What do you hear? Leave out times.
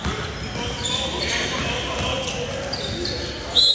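Basketball game sounds in an echoing gym: the ball bouncing on the hardwood floor and indistinct voices of players and spectators.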